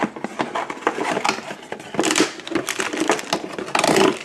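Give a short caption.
Packaging being handled: a cardboard box and plastic wrapping crinkled and rustled in irregular bursts.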